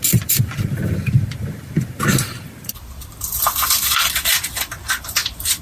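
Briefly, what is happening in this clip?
Bolts being done up on the Suzuki DR-Z400 engine's side casing cover.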